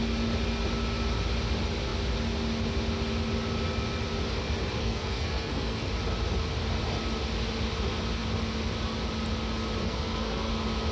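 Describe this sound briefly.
Seibu 2000 series electric train running at steady speed, heard from inside the car: a loud, even rumble of wheels and running gear with a few level whining tones that fade in and out.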